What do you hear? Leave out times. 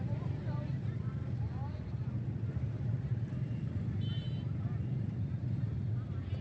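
Busy open-air produce market ambience: a steady low rumble under scattered, indistinct voices of vendors and shoppers talking.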